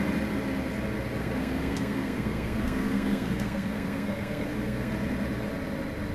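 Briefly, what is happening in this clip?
Mercedes-Benz Citaro Facelift city bus standing with its rear-mounted engine idling, a steady hum.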